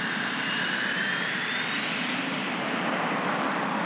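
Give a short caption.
Cirrus SF-50 Vision's single Williams FJ33 turbofan spooling up to takeoff power.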